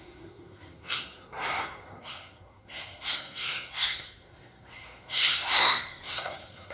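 Parrots squawking: a series of short calls, several in quick succession, the loudest a little after halfway through.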